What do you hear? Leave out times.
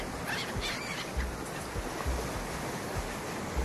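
Outdoor background with a steady hiss and short honking bird calls now and then.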